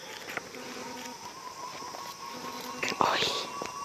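Hushed whispering, loudest in a brief burst a little past the middle, over quiet forest ambience. A short low hoot repeats about every two seconds, with a faint steady high tone behind it.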